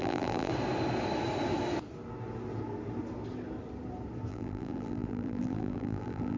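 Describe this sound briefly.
Bogestra light-rail trains running through an underground station: wheel-on-rail rumble and the whine of the traction motors, rising in pitch.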